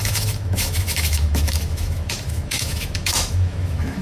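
Thin wooden lattice strips clicking and clattering against one another as a stack of them is slid and fanned out by hand, in irregular light ticks over a low steady hum.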